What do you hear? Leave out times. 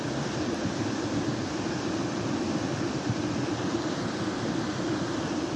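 Muddy flash-flood torrent carrying mud and debris, rushing past as a steady, dense low rumble of churning water.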